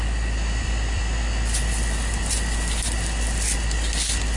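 Steady low hum with a faint high whine running under it, and a few soft rustles of script paper about halfway through and near the end.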